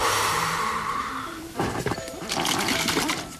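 A person blowing out a long breath for about a second and a half, then a second, rougher burst of breath-like noise: a smoker exhaling.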